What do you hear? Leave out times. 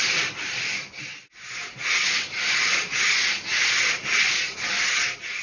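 Hand-sanding a hard reddish-wood instrument neck blank.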